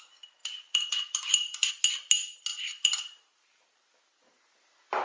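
Metal spoon knocking and scraping against a small ceramic bowl to tip out chopped green chillies: a quick run of ringing clinks, about three or four a second, that stops about three seconds in.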